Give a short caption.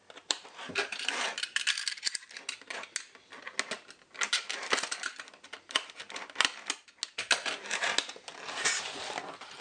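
Clear plastic blister packaging crinkling, crackling and clicking as it is handled and opened, in irregular bursts with short pauses.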